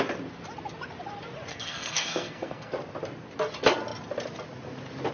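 Sharp metal clinks and knocks from a crew handling a heavy commercial floor mixer on a dolly, with a brief scraping hiss about two seconds in and the loudest knock near the four-second mark.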